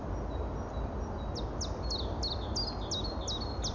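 A small songbird repeating a quick high phrase about three times a second, starting about one and a half seconds in: a steep falling note followed by a short lower note. Under it is a steady low background noise.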